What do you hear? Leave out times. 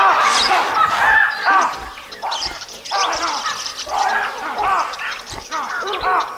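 A baboon troop giving alarm calls at a leopard.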